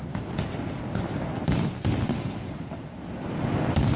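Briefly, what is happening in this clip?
Aerial fireworks shells bursting: about ten sharp bangs at uneven intervals with a low rumble between them.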